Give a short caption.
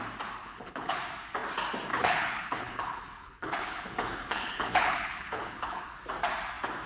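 Table tennis rally: the plastic ball clicking sharply off the paddles and bouncing on the table in quick back-and-forth, one paddle faced with antispin rubber.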